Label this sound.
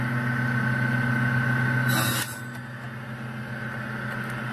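table saw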